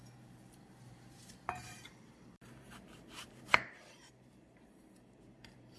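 Chef's knife slicing through strawberries and knocking on a wooden cutting board: a few separate knocks, the sharpest about three and a half seconds in, with lighter clicks near the end.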